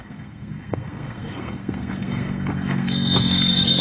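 An engine running steadily, growing gradually louder, with a sharp click near the start and a steady high-pitched tone joining about three seconds in.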